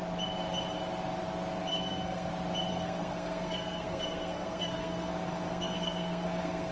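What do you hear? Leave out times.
Short high beeps from a touchscreen control panel, one per key tap, coming irregularly as setpoint numbers are typed in, over a steady low electrical hum.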